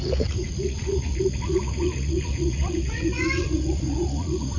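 An animal calling in a steady run of short, low notes, about three a second, with faint bird chirps above it.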